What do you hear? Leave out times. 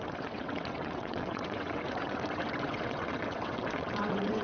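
Fish and cucumber curry boiling in a large metal cooking pot: a steady bubbling.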